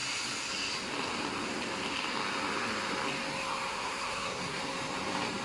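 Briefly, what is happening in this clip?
Electric air blower running steadily, filling a PVC inflatable horse with air: an even rushing noise with a faint steady hum.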